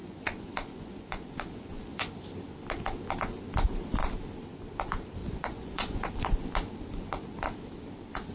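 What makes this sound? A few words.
clicks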